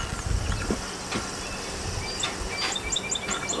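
Outdoor songbirds chirping, with a quick run of about six short high chirps in the second half, over a low background rumble.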